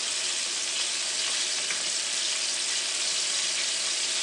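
Flour-dredged chicken wings and tenders deep-frying in very hot oil in a skillet: a steady, continuous sizzle.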